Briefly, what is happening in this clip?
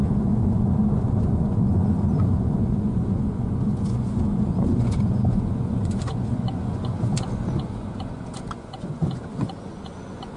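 A car's parking-sensor warning beeps faster and faster.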